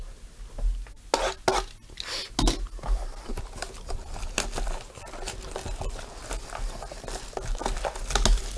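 Plastic shrink wrap being picked at, torn and crinkled off a cardboard trading-card box, in irregular crackles and short rips.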